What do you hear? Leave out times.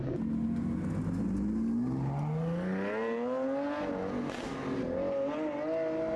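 Performance car engines accelerating hard, one after another.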